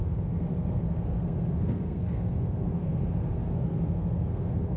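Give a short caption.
Airbus A320 cabin noise in flight: the steady low drone of the engines and rushing air, with a strong low hum and a few fainter steady tones above it.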